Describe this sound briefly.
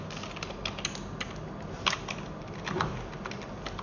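Typing on a computer keyboard: light, irregular key clicks.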